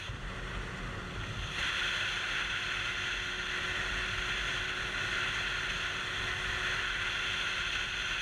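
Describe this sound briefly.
Sport motorcycle riding at a steady cruise: loud wind rush over the onboard camera's microphone over the engine's steady hum.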